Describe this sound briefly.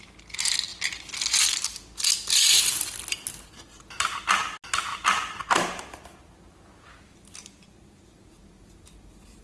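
Slime add-ins being handled: small containers opened and sequins and beads poured and shaken out onto slime in a tray, in a series of rattling, clicking bursts with quiet gaps between.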